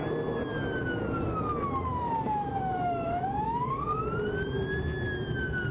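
Police siren on a slow wail, its pitch rising and falling over a cycle of about four and a half seconds, with the road and engine noise of the moving squad car beneath.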